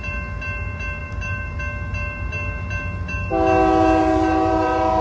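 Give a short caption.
Union Pacific diesel locomotive's multi-chime air horn sounding the grade-crossing signal: two long blasts, a short one.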